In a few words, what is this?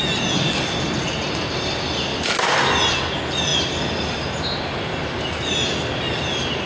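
slingshot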